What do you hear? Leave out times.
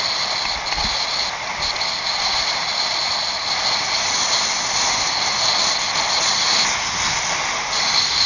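Steady rushing noise of a bicycle ridden off-road: tyres rolling over rough ground and air rushing past.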